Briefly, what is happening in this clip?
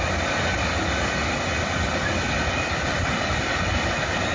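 Steady low rumble of a freight train running away down the track, the sound of its wheels on the rails.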